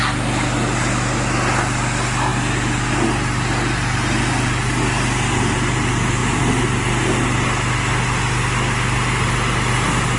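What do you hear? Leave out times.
Gas-engine pressure washer running steadily, with the hiss of its high-pressure water spray striking a lawn mower.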